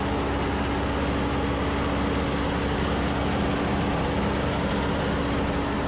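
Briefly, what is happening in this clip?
John Deere 6403 tractor's diesel engine running steadily under load as it pulls a row cultivator through a bean field.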